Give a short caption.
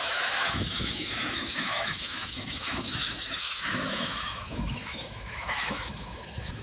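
Firefighters' hose nozzle spraying water onto a burning car, a loud rushing hiss that surges and eases as the nozzle is worked, with steam coming off the hot wreck.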